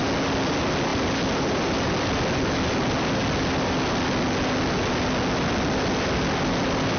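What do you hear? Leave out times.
RC model T-28 Trojan in flight, picked up on board: a loud, steady rush of airflow noise over the drone of its motor and propeller.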